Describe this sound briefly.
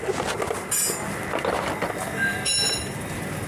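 Metal clinks and knocks of spanners and front-fork parts being handled.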